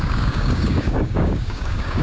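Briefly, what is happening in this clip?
Wind rushing over an action camera's microphone during a fast mountain-bike descent, mixed with the tyres rolling over the dirt trail.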